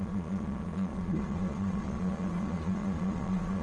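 A steady low hum with no change through the pause.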